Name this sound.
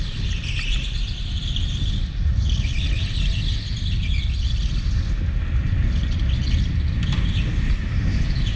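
kart tyres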